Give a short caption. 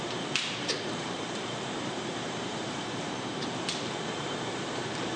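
Kitchen machinery running steadily.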